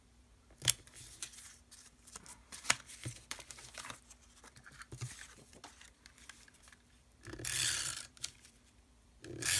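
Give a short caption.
Paper and cardstock being handled on a craft mat.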